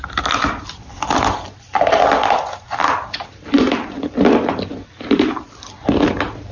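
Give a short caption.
Baked clay rolls being bitten and chewed close to the microphone.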